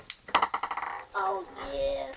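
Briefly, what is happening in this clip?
Small pool balls on a mini pool table.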